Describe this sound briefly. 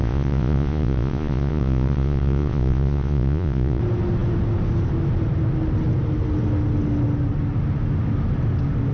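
BMW M6 F12's 4.4-litre V8 with Akrapovic exhaust, heard from inside the car at high Autobahn speed under loud, steady wind and road roar.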